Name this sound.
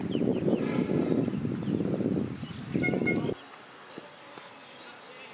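horn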